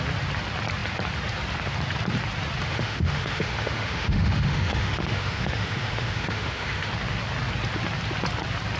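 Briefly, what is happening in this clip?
Rain falling, with scattered drops ticking irregularly on a nearby surface.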